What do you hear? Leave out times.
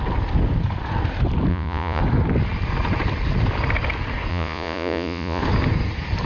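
Wind buffeting a moving microphone: a constant low rumbling rush that swells and dips unevenly.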